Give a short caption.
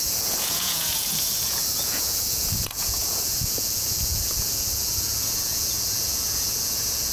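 A steady high-pitched chorus of insects.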